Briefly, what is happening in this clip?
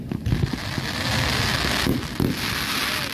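Aerial fireworks going off: a string of sharp bangs from bursting shells.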